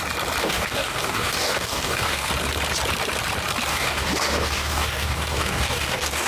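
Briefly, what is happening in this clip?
Steady trickling, running water, with faint small splashes here and there as fish break the surface.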